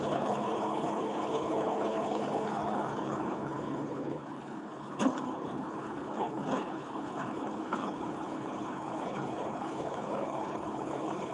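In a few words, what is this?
tractor engine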